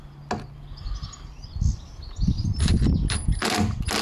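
Cordless drill-driver working the screws of a door hinge that is being reset on its frame: a low motor hum at first, then louder bursts of driving with sharp clicks and knocks in the second half.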